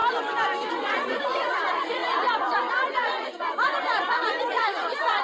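Several women shouting over one another in a heated argument, their voices overlapping into a continuous din in which no single line can be made out.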